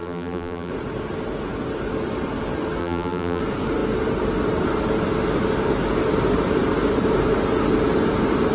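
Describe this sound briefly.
WAP7 electric locomotive running: a steady fan-like roar with a humming note, growing steadily louder.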